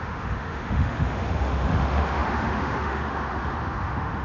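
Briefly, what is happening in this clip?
Outdoor traffic noise: vehicles swell past one after another.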